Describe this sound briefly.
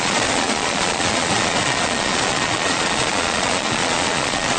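Wesumat Softwash car-wash gantry: a couple of short knocks.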